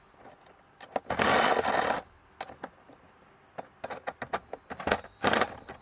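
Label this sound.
impact driver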